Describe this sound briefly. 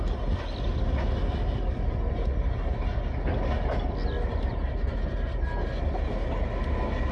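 Coal train's hopper wagons rolling past close by: a steady rumble of steel wheels on the rails, broken by sharp knocks and clanks.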